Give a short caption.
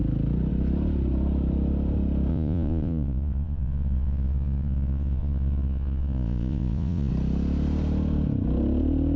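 Dirt bike engine running under way on a rough trail, the revs rising and falling again and again as the throttle is worked through the ride.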